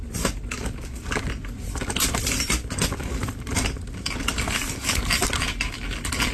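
Camera handling noise: scattered light clicks, knocks and rustling as a phone camera is picked up and repositioned, with the sharpest knocks a little after two seconds and again a little after five seconds.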